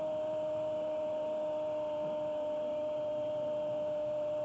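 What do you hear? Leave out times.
Sports commentator's long, drawn-out goal cry ("gooool") held at one high pitch over stadium crowd noise, celebrating a goal.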